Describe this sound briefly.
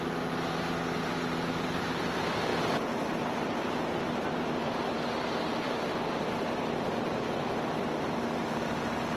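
A paramotor trike's Polini 190 single-cylinder two-stroke engine running steadily in flight, with wind rushing over the microphone.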